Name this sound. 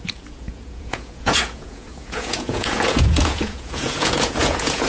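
candy wrapper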